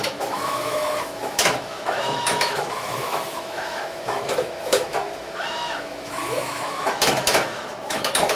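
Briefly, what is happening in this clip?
Porta Multicenter 310 machining center running its automated cycle: short whines that rise and fall again and again as the spindles and axes move, over a steady tone, with frequent sharp clicks and clunks.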